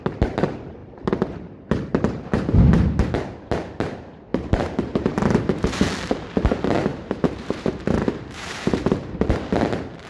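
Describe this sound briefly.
Weco 'Time Machine' firework firing shot after shot: a rapid, dense run of sharp bangs and crackles.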